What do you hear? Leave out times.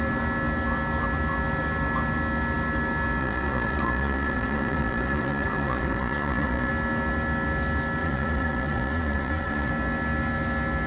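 Airbus A320-232's IAE V2500 turbofan engines and airflow during the climb after takeoff, heard inside the cabin: a steady drone with several steady whining tones over it.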